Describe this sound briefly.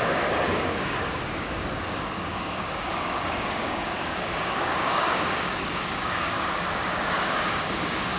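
Twin jet engines of an Airbus A319 running at taxi power: a steady jet rumble and hiss with a faint whine.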